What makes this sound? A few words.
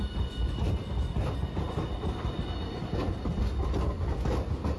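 tram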